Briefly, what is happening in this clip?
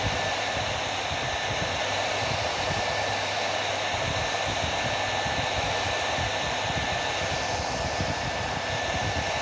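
Handheld hair dryer running steadily, blowing air onto glowing barbecue coals: an even rush of air with a faint steady high whine.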